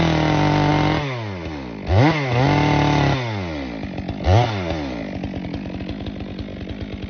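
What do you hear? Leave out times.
Stihl two-stroke chainsaw crosscutting the ends off an alder log: the engine holds high, steady revs in the cut, and the throttle is let off several times.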